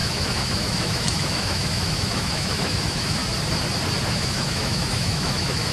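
A steady, high-pitched insect drone over a constant background hiss, with one brief tick about a second in.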